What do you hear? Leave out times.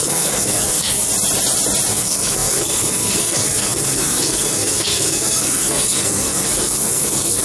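Steady hiss of water spraying from a leak inside the house, suspected to come from a burst pipe.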